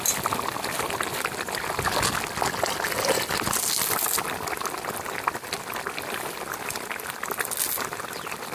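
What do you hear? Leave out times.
Goat head gravy bubbling at a boil in a two-handled pan, a steady thick bubbling with a few louder pops.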